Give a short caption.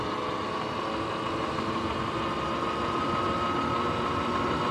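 Sur-Ron X electric dirt bike under way: a steady whine from its electric motor and chain drive over tyre and wind noise.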